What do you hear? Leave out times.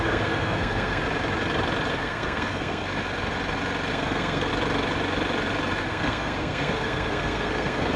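Sport motorcycle engine running on the move, with rushing wind and road noise.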